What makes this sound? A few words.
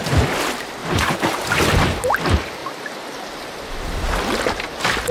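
water splash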